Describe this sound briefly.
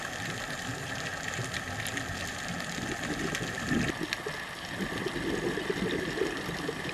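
A scuba diver breathing through a regulator underwater.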